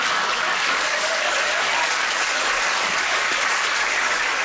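Studio audience applauding steadily, a dense wash of clapping after a punchline.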